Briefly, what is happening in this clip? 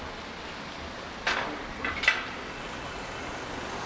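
Street traffic noise: a steady hum of vehicles.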